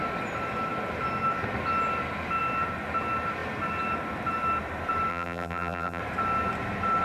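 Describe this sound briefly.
Truck reversing alarm sounding a steady series of evenly spaced beeps while the truck backs up, over the low running of its engine.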